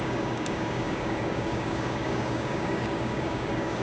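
Steady low electrical hum with a faint hiss, the background room tone of a quiet workbench, with a faint tick or two about half a second in.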